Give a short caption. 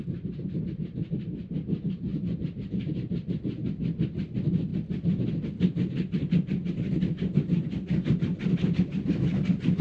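Three Victorian Railways steam locomotives, D3 639, A2 986 and R 761, triple-heading a passenger train. Their exhaust beats overlap in a fast, uneven chuffing that grows steadily louder as the train approaches.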